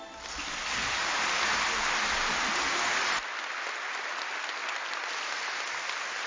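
Concert audience applauding at the end of a piece. The clapping starts about half a second in, drops abruptly to a lower level about three and a half seconds in, and then goes on steadily.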